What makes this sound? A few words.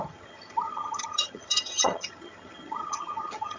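spoon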